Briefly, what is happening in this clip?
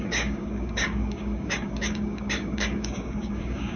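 Black Sharpie permanent marker drawing on paper: faint, short, quick scratchy strokes at an irregular pace as lines are drawn.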